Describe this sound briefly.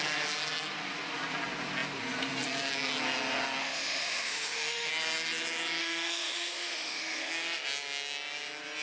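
Several go-kart engines running together as a pack of karts laps the circuit, their overlapping notes shifting in pitch with the throttle.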